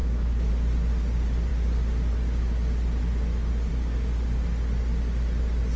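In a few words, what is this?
machine hum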